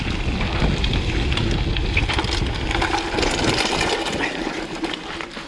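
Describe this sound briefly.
Mountain bike riding over a dirt and gravel track: a continuous low rumble with many sharp clicks and rattles as the bike goes over bumps, and a faint steady hum.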